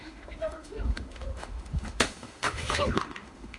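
A soda can being smashed: one sharp, loud smack about two seconds in.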